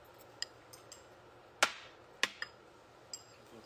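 A metal utensil knocking and clinking against a ceramic bowl while eating, in about six separate sharp strikes, the loudest a little under two seconds in.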